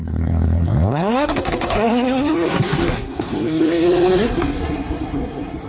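Car engine idling briefly, then accelerating hard with rising revs through two gear changes, with sharp cracks and pops along the way, settling into a held note that fades near the end.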